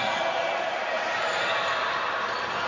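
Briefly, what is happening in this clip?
Handball game sounds in a sports hall: the ball knocking on the court floor.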